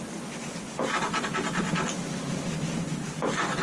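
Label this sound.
scraper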